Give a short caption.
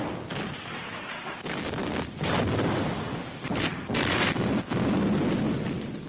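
Battle sound of explosions and artillery fire.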